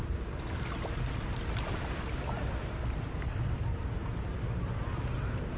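Small waves lapping and trickling among shoreline rocks, with faint ticks of water, over a steady low wind rumble on the microphone.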